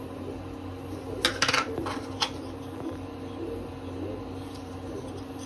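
A few light clicks and taps of hard 3D-printed PLA plastic parts being handled, bunched around one and a half to two and a half seconds in, over a steady background hum.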